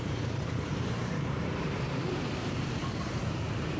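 Steady street traffic noise, with motorbike engines running by on the road.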